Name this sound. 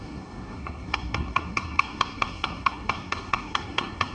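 hammer tapping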